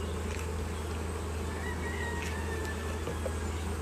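Steady buzzing of many honeybees around an open hive, with a faint click a little past two and a half seconds in.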